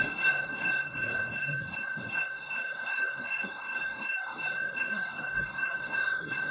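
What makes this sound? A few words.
crossing bell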